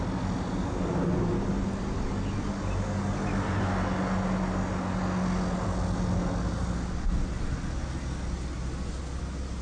Close to the rails, train runs through, Traffic sound
Zoom H6
Yangmei District, Taoyuan City, Taiwan